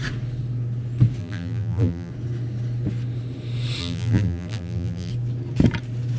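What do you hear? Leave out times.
Cardboard trading cards being handled: a few soft taps and a brief rustle as cards are flipped through and set down on a stack, over a steady low hum.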